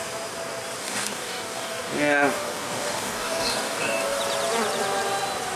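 Honeybees buzzing around an opened hive: a steady drone of several slightly wavering tones.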